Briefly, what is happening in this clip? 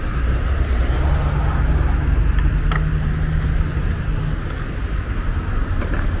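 Road traffic.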